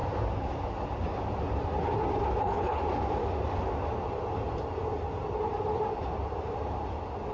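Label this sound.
subway train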